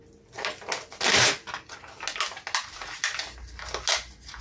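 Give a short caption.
Printed photo paper being torn and chewed.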